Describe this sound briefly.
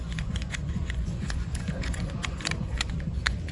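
Small plastic toy helicopter parts being handled and pressed together: a run of light plastic clicks and taps.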